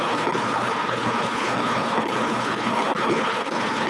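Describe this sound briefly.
Metal lathe running steadily with a high whine, turning down a bar of 1018 steel to size.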